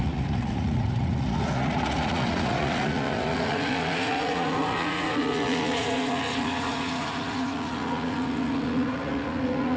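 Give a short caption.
Two drag-racing cars, a street Pontiac Firebird and a Chevrolet Camaro drag car, rumbling at the starting line.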